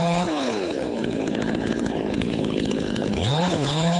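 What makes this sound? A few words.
chainsaw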